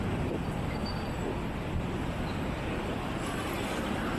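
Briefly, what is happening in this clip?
Steady city street traffic rumble.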